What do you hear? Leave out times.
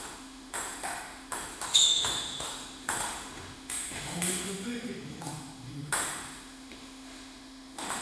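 Table tennis rallies: the ball clicking back and forth off the bats and the table in quick exchanges.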